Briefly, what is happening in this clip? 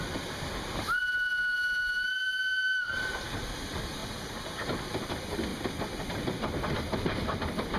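Narrow-gauge steam locomotive's whistle.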